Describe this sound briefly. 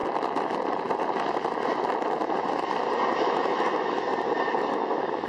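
Airbus A300-600ST Beluga's two General Electric CF6-80C2 turbofans running at takeoff thrust, a loud, steady jet roar as the freighter lifts off and climbs, with strong wind gusting on the microphone.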